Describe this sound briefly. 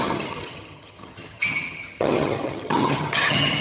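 Tennis rally on an indoor hard court.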